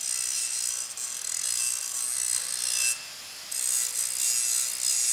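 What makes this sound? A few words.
angle grinder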